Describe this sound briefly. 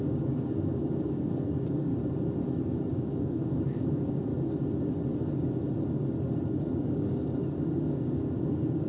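Steady engine and airflow noise inside the cabin of a Boeing 737-700 with CFM56-7B turbofans, heard from a window seat over the wing on final approach. A deep even rush with a few faint steady tones above it.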